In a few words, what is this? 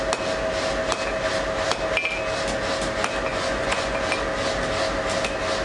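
hammer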